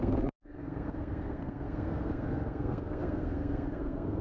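Kawasaki KLR650's single-cylinder four-stroke engine running at a steady speed while riding, with a rough low rumble under a steady engine note. The sound cuts out completely for a moment about half a second in, then resumes.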